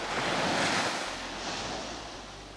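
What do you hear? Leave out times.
Small sea waves breaking and washing up a sandy beach.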